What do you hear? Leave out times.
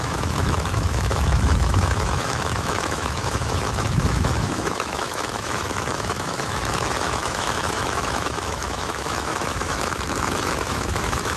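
Heavy rain falling steadily onto wet ground and flooded road, a continuous hiss of rain.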